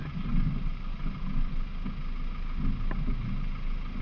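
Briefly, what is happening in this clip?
Land Rover Defender 110's engine running steadily at low revs as the truck creeps down a rocky dirt track, with irregular low thumps from the wheels and suspension going over the bumps.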